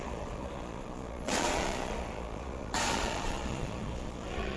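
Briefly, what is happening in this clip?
Badminton rackets hitting a shuttlecock in a rally, echoing in a large hall.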